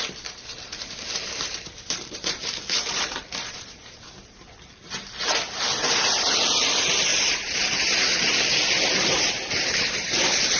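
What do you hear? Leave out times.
Tissue paper being unwrapped by hand.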